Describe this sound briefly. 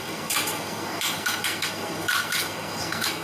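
Metal spoon clinking and scraping against a square stainless-steel food ring while a chopped mixture is pressed into it on a plate: many short, irregular clinks.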